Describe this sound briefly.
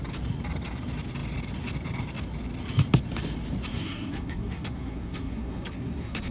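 Coloured pencil scratching and rubbing on paper in steady strokes.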